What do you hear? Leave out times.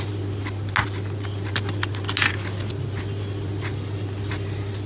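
Thin laser-cut plywood puzzle pieces clicking and tapping as they are handled, pressed out of their sheet and fitted together.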